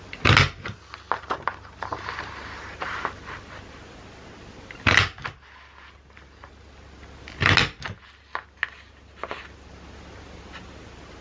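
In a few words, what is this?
paper punch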